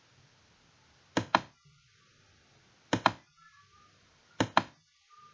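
Computer mouse button clicked three times, about every second and a half, each click a quick pair of ticks. Each click places another node along an outline in a drawing program.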